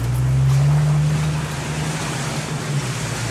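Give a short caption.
Jeep Cherokee XJ engine heard from inside the cab, pulling slowly over rough off-road ground.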